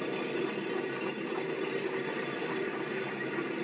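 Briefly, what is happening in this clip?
A machine running steadily with a rattling clatter, unchanged throughout.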